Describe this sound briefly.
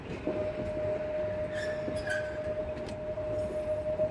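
Blackpool Boat tram 227 running on its rails, with knocks and clatter from the track throughout.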